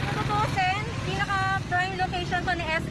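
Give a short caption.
A woman talking over street traffic, with a jeepney's engine running close by as a steady low hum.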